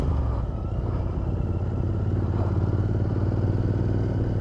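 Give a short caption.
Royal Enfield Interceptor 650's parallel-twin engine pulling away and accelerating.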